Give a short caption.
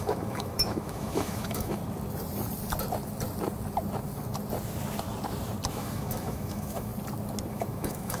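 Scattered small clicks and crackles over a steady low hiss: beef tongue sizzling on a charcoal grill, with chewing close to the microphone.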